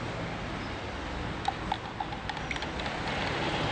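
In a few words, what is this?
traffic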